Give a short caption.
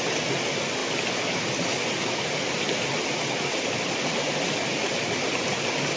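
Steady rush of a shallow rocky stream.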